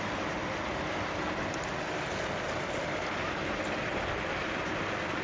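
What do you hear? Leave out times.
Steady rushing background noise with a faint low hum, and a few light clicks.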